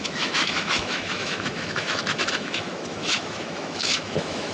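Scattered light clicks and rustles of gloved hands handling the metal engine cover of a yellow earthmoving machine. The two sharpest clicks come about three and four seconds in.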